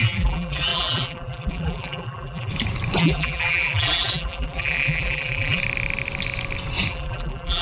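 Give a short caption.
Irregular swishes and bubbling of water around a diver scrubbing a boat's hull at the waterline with a scouring pad.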